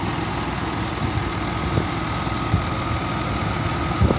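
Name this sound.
passing vehicle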